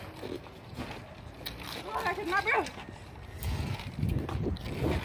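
Children's voices calling and shouting some way off during outdoor play, with one clear rising-and-falling shout about one and a half to two and a half seconds in, plus a few faint clicks.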